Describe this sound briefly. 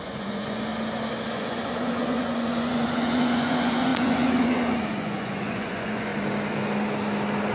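IC CE school bus driving past, its engine note climbing and dropping back several times as it pulls along.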